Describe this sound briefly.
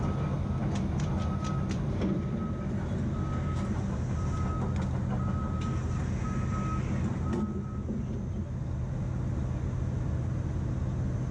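A vehicle engine runs with a steady low rumble.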